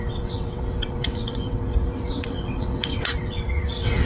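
Plastic halves of a Shurflo pump pressure-switch housing being pressed together: a couple of light clicks, then one sharper click a little past three seconds in as they snap shut. Birds chirp faintly in the background.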